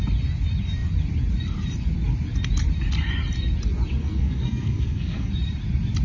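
Outdoor ambience: a steady low rumble with faint bird chirps about two and a half seconds in and a couple of light clicks, one about two and a half seconds in and one near the end.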